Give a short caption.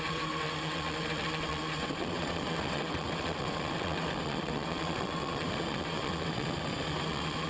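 Quadcopter's electric motors and propellers heard from its onboard camera: a steady, high droning whine that wavers slightly in pitch, with wind rushing over the microphone now and then.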